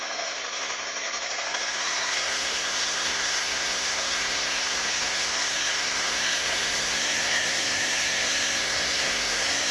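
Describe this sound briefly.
Motorcycle engine running loud and close up while being revved.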